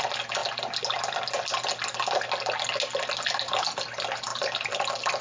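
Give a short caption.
Thin stream of tap water from a bathroom faucet splashing into the sink basin and drain.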